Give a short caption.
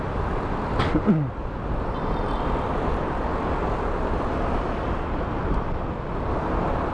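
Riding a Honda XRM 125 motorcycle: steady wind and road rush on the microphone over the running single-cylinder engine.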